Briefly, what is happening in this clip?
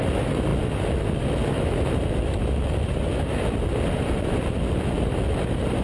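Mazda MX-5 Cup race car's inline-four engine running hard at track speed, mixed with steady wind and road noise. The sound is a dense, unbroken low rush.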